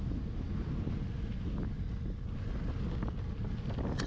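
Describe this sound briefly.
Wind buffeting the microphone of a mountain bike's ride camera, a loud steady low rumble, while the tyres run over a sandy dirt trail with scattered small rattles and clicks.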